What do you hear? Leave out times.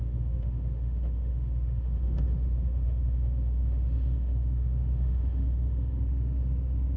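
Heard from inside a truck cab on the move, the diesel engine keeps up a steady low drone over road noise.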